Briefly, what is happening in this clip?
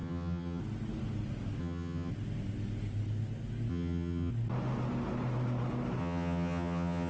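Toro TimeCutter SS5000 zero-turn riding mower running at full throttle while mowing tall grass with the blades engaged: a loud, steady engine note that shifts abruptly several times between a smoother and a louder, rougher sound.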